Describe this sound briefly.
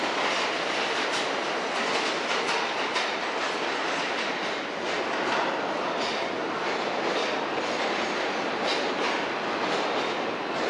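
R46 subway train with General Electric propulsion pulling out of the station and gathering speed.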